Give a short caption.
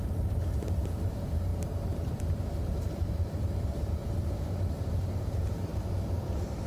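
Steady low rumble of a moving vehicle's engine and tyres on the road, heard from inside the vehicle.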